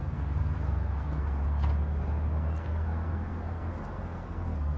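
A steady low mechanical hum, the loudest thing heard, under open-air market background noise, with a few faint clicks.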